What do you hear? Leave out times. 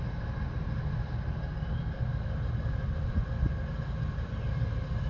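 Outdoor ambience by a swamp: a steady low rumble with a faint, even background above it.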